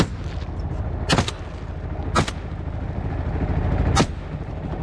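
12-bore shotgun shots over water: four sharp reports spread over about four seconds, the second closely doubled. A steady low rumble runs underneath.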